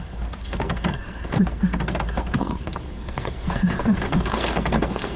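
Spoons clinking and scraping in steel mugs while cereal is eaten, small scattered clicks and taps with a few louder ones about one and a half and three and a half seconds in, over soft rain patter on the car.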